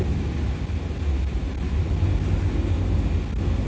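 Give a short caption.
Inside a moving coach bus: the steady low rumble of the engine and tyres on the road.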